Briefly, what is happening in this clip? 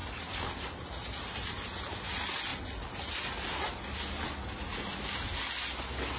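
Steady low rumble with scattered short rustles and clicks of clothing and packaging being handled.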